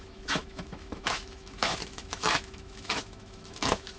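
Plastic wrapping on a parcel being cut and torn open with a blunt knife, in about six short bursts of crinkling and tearing.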